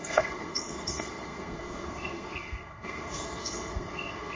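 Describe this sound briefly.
A curved steel cleaver striking a wooden cutting board as onion and garlic are cut.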